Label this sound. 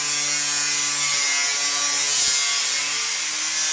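angle grinder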